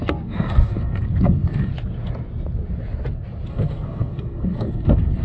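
Wind rumbling on the microphone over water sloshing against a drifting boat's hull, with scattered small clicks and knocks.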